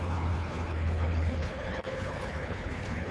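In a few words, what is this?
traffic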